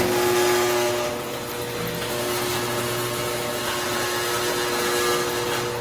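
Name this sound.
garage door opener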